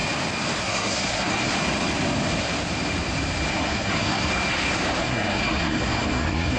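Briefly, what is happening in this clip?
Airbus A319's CFM56 jet engines spooling up.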